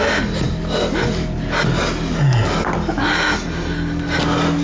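A person breathing hard in several short, breathy gasps about a second apart, over a low steady hum.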